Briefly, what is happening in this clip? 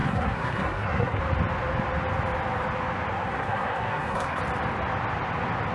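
Minelab Go-Find 60 metal detector giving a faint steady tone as its coil is swept over a bottle cap.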